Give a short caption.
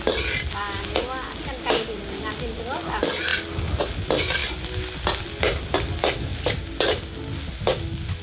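Metal spatula scraping and clinking against a metal wok in quick repeated strokes as egg fried rice is stir-fried, over a continuous sizzle of the rice frying.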